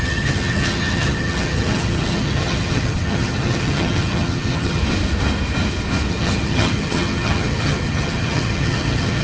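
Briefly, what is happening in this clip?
Cars of a Union Pacific manifest freight train rolling past: a loud, steady rumble of steel wheels on rail.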